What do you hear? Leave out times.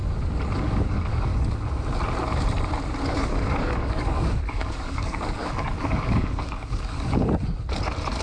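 Mountain bike being ridden down a dirt trail: wind rushing over the microphone, a steady low rumble, and frequent short knocks and rattles from the bike over rough ground.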